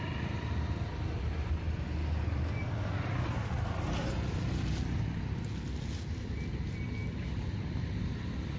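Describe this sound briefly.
Street ambience: a steady low rumble of traffic and wind.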